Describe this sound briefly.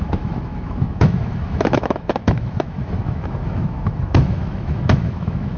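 Aerial firework shells bursting: a dozen or so sharp bangs at uneven intervals.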